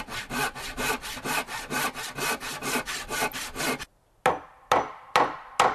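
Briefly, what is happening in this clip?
Hand saw cutting across a wooden board.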